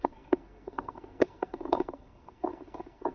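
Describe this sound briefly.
Small plastic quadcopter parts being handled on a table: a rapid, irregular run of light clicks and taps, with some rustling between them.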